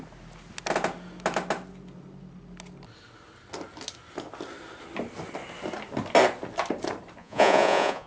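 Handling noise: a series of clicks, knocks and rustles as the camera is moved and the man settles into place, with a longer rustle near the end.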